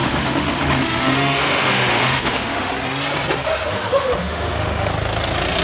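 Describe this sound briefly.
Two diesel semi-truck tractors held at high revs side by side on a drag strip start line, a loud steady engine drone.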